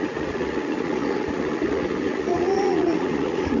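A steady mechanical hum runs throughout, with a short hummed voice sound about two and a half seconds in.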